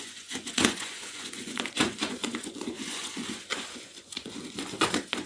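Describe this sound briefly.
Black plastic bubble wrap and clear packing tape crinkling, crackling and tearing as a parcel is cut open with scissors and pulled off a cardboard box, with many sharp clicks and snaps.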